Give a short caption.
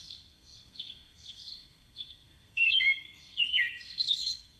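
American robin singing: short whistled caroling phrases, given in runs of three or four with brief pauses between the runs.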